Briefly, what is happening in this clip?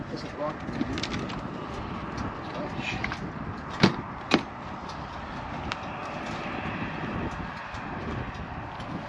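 Birds calling over a steady outdoor rushing noise, with faint voices in the background.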